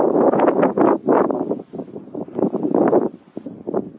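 Gusting wind buffeting the microphone during a heavy snowstorm, coming in loud, irregular rushes that ease off near the end.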